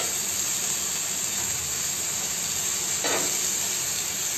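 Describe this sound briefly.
Chicken tikka pieces sizzling steadily in a few drops of oil on a hot flat tawa griddle.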